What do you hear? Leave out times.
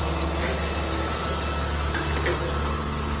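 Diesel engine of a CC4200 tandem road roller running steadily at a constant speed, a low even drone.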